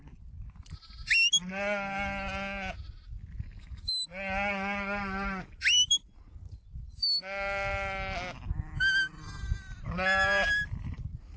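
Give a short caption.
Sheep bleating.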